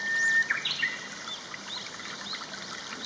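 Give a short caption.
Running water with scattered wild bird calls.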